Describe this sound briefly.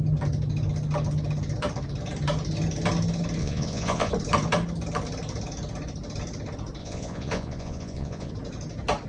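Hand-cranked etching press being turned to run its bed and felt blankets under the roller: a run of small irregular clicks and creaks.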